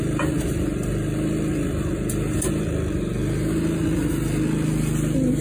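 An engine running steadily, a constant low hum.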